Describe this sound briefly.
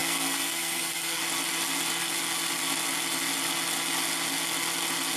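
Milling machine cutting a metal workpiece clamped in a vise: a steady, dense cutting noise over a low machine hum.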